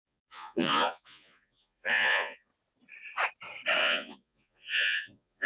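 A man breathing hard under exertion during push-ups: a series of short, forceful, cough-like exhales through the mouth, about one a second.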